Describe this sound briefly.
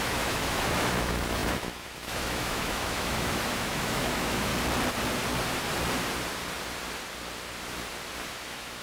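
Loud steady static hiss with a low buzz underneath, cutting out briefly a few times: the audio channel of an analog FPV video link, from a Blade Nano QX FPV quadcopter.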